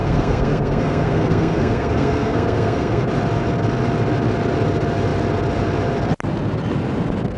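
Outdoor street ambience: a steady wash of traffic noise with a faint steady hum, broken by a brief dropout about six seconds in.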